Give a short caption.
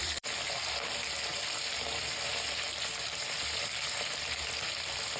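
Rohu fish pieces shallow-frying in hot oil in an aluminium kadhai: a steady sizzle with occasional scrapes and taps of a spatula turning them.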